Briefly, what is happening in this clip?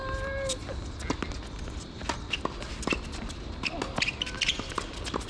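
Tennis balls struck by rackets and bouncing on a hard court during doubles play: sharp pops at irregular intervals through the rallies.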